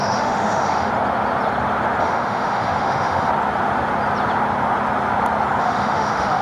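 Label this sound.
indigo bunting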